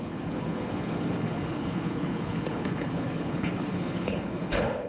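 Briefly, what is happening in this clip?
Hammer blows on a steel bearing race driver, seating a new bearing race into a mower's front wheel hub.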